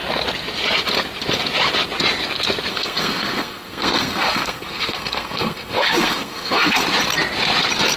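A backpack's zip being pulled and its fabric rustling as the bag is handled and set in place, in short irregular strokes, a few stronger ones near the end.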